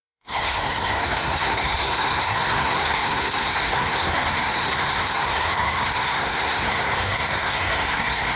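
Horse-drawn reaper-binder cutting and binding wheat: a loud, steady, dense mechanical clatter of its knife and binding mechanism, starting about half a second in.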